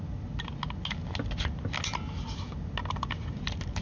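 Irregular small clicks and scrapes of a metal blade worked along the seam of a screwless plastic power bank case, prying the shell apart; the case is tough to open.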